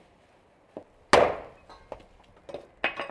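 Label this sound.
firewood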